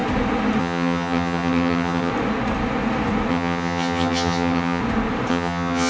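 Steady hum of a kitchen fan motor, with a few light clicks about four seconds in and again near the end.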